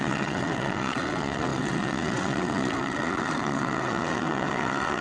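Many dirt bike engines revving together as a large pack of hard enduro riders climbs a rocky hill. The sound is a dense, steady blend of overlapping rising and falling engine notes.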